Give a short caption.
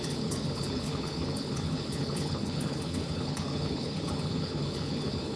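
A steady, even droning noise, like a shop fan or air conditioner running.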